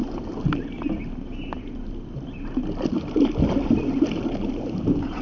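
Lake water splashing and sloshing beside a small boat as a fish held in the water is released, with the loudest splashes about three to three and a half seconds in as it swims off.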